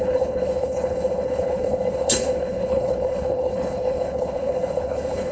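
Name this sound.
pots and utensils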